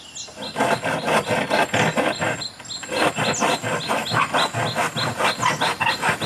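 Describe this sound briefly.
Hand saw cutting through a wooden door panel in steady back-and-forth rasping strokes.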